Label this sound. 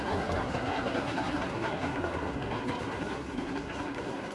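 train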